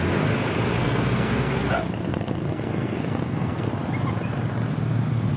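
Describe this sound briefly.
Street traffic heard from a moving bicycle: a steady rushing noise with the low hum of nearby motorcycle and car engines.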